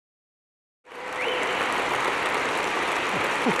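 An audience applauding, fading in about a second in after silence and holding steady.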